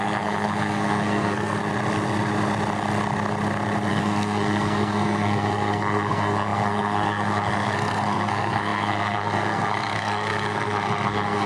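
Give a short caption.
MD 500 helicopter hovering low and close, its turbine whining over the steady hum of the rotor.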